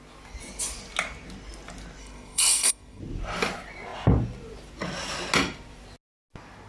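Metal knife and cake server scraping and clinking against ceramic plates as a set fruit-jelly dessert is cut and a portion served. A few short scrapes and taps, the loudest a knock about three and a half seconds in.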